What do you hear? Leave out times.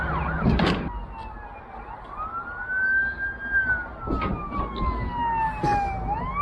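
An emergency-vehicle siren wailing: its pitch rises, falls slowly.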